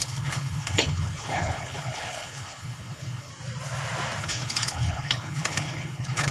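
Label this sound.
rooster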